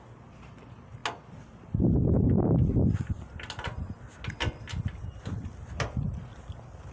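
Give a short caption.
Scattered metallic clicks and knocks of hand work on a go-kart's steel frame and drive parts.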